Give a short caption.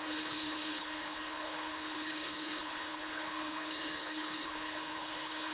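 Handheld rotary tool with a small ball cutter spinning up and running with a steady high whine, biting into a wooden rifle stock to cut small divots for epoxy bedding to key into. Short rougher grinding bursts come and go as the cutter presses into the wood.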